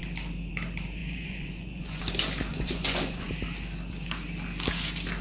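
A Boston terrier puppy's claws ticking on a tile floor as it walks: a few light, scattered clicks over a steady low hum, the sharpest a little after halfway through.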